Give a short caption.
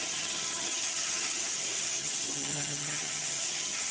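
Toilet flushing.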